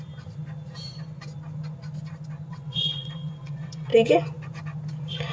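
Green felt-tip marker writing on paper: faint scratchy strokes, with a brief squeak about two and a half seconds in, over a steady low hum.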